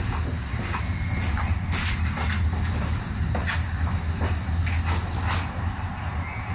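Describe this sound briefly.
An insect, likely a cricket, trilling one steady high note.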